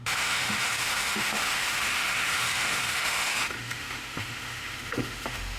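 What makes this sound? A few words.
chopping food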